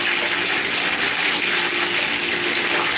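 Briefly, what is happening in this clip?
Chicken pieces frying in oil in a skillet on an electric stove: a steady sizzle, with a faint steady hum underneath.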